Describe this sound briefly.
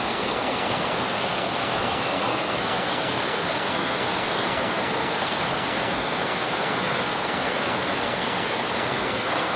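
Small river waterfall and rapids: white water pouring steadily over rocks in an unbroken rush.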